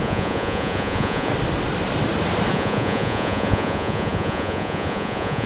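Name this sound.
ocean waves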